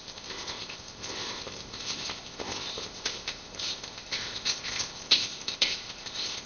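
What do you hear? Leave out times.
Egg frying in hot oil in a wok.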